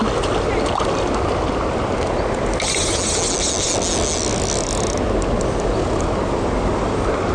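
River water running steadily, with a fly reel's ratchet buzzing for about two and a half seconds midway as a hooked rainbow trout is played.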